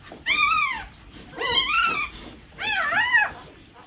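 Newborn Portuguese Water Dog puppy crying: three high, thin squeals, each rising and then falling in pitch, a little over a second apart.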